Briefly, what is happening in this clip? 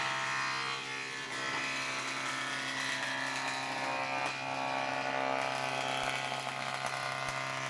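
Woodworking jointer (surface planer) running with a steady motor hum.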